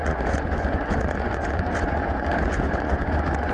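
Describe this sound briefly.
Wind buffeting a moving action camera's microphone together with mountain-bike tyres rolling over a gravel path. It is a steady low rumble and rush with constant small clicks and rattles from the gravel and the bike.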